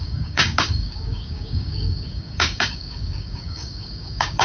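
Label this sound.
hand claps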